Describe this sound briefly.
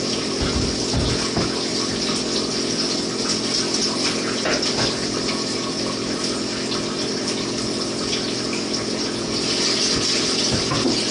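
Steady sizzle of fish frying in an electric deep fryer, over a low steady hum, with a few short knocks and clatters.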